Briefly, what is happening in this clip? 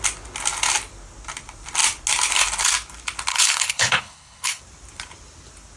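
Plastic 3x3 puzzle cube being turned fast by hand: rapid clusters of clicking and clacking as its layers snap round.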